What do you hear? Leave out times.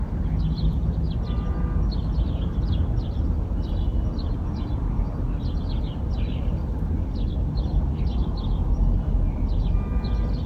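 Small birds chirping over and over, short high chirps coming irregularly throughout, over a steady low rumble.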